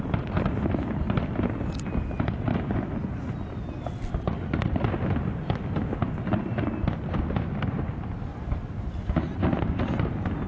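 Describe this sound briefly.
Aerial fireworks display: shells bursting in a dense, unbroken run of sharp bangs and crackles over a continuous low rumble.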